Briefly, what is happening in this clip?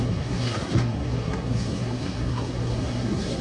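A suitcase being lifted and pushed onto a train's overhead luggage rack.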